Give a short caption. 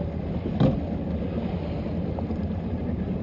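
Outboard motor running steadily at trolling speed, a continuous low drone.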